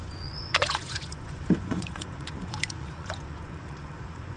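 Knocks and light clicks as a collapsible crab pot's steel rings and netting are handled over the side of a kayak, the loudest knock about two seconds in, over a steady low rumble. A short high whistle sounds near the start.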